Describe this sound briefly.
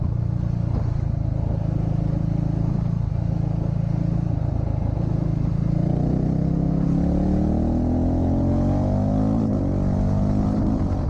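KTM motorcycle engine running under way, its revs climbing in several rising sweeps and dropping back at each gear change. Wind noise runs underneath.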